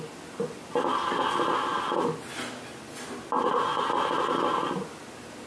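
Hookah water bubbling in the base as smoke is drawn through the hose, in two draws of about a second and a half each.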